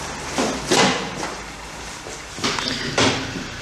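A steel-framed engine generator being wheeled across a concrete workshop floor on a pallet truck: a low rolling rumble with sharp metallic clunks about a second in and twice near the end.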